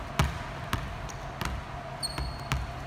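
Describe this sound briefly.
Two basketballs dribbled together on a hardwood gym floor.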